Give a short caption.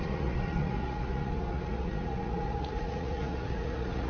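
Rain falling on stone paving, with the held, slowly wavering tones of an air-raid siren sounding over it.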